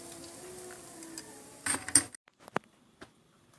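Hot oil sizzling in a frying pan as fried banana pieces are lifted out with a wire strainer, with a few sharp metal clinks about two seconds in. The sound then cuts off suddenly to a quiet stretch with a few faint clicks.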